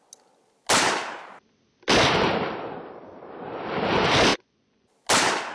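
Mossberg Maverick 88 12-gauge pump shotgun firing double-aught buckshot, three shots about a half, one and a half and five seconds in. The second shot is followed by a long, loud rushing noise that swells again and cuts off suddenly.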